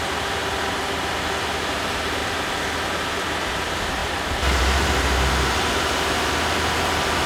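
Steady outdoor street background noise: a hiss over a low hum, typical of city traffic. About four and a half seconds in it steps up louder, with a deeper rumble for about a second.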